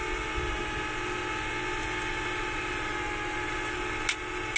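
Remote control's plastic case halves snapping shut: two sharp clicks about half a second apart near the end, over a steady electrical hum.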